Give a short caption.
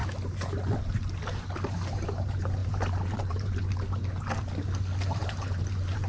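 Ambience aboard a small boat on the water: light lapping and scattered small clicks and knocks against the hull over a steady low hum.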